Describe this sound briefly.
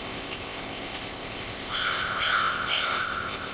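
Morning swamp ambience.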